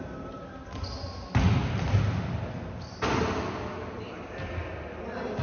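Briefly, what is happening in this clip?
Volleyball being hit during a rally.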